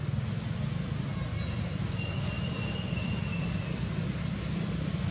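Steady low rumble with an even hiss of outdoor background noise. A faint thin high tone sounds for about a second and a half in the middle.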